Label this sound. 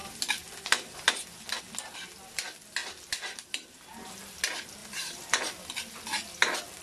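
stir-frying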